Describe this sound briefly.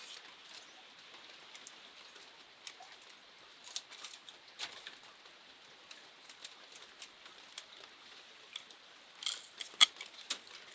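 Steady rain falling.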